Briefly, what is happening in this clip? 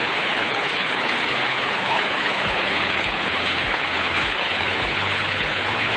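Hailstorm: hail and rain pelting down heavily, a steady dense hiss and patter.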